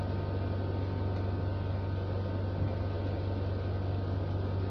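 Steady low electrical mains hum with a faint even hiss, and one faint knock about three seconds in.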